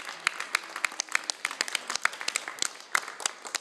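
A small group of people applauding, with many separate hand claps.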